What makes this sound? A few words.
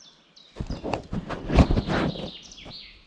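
forest ambience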